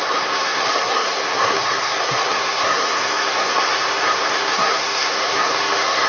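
A 1960s Kenwood Chef A701A food mixer running steadily, its AC electric motor and planetary gearbox turning the K-beater through chocolate cake batter, with a steady whine over the motor noise.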